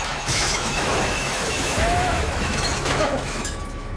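Ceramic bowls smashing and clattering off shelves onto the floor, with heavy thuds among the breaking crockery. The din eases off near the end.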